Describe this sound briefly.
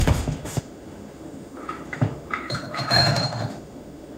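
Soaked kidney beans being scraped out of a glass container with a silicone spatula and dropping into a slow-cooker pot, with light clinks of glass.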